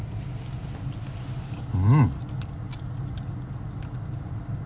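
Steady low hum inside a car cabin, with a short voiced sound about two seconds in and faint clicks of someone chewing a steamed bun.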